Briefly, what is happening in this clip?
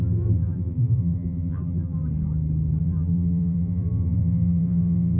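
Diesel railcar heard from inside the passenger cabin while running: a steady low engine drone whose pitch shifts up and down in steps.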